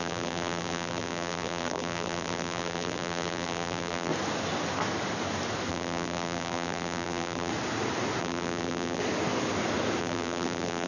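Mountain river rushing over boulders in white-water rapids, a steady even roar of water. A few brief sharp clicks stand out in the first half.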